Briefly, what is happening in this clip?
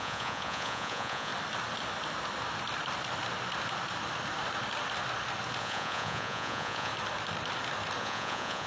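Kato N scale model freight trains running on Unitrack: a steady, quiet hiss of small wheels and motors laced with many fine, rapid clicks.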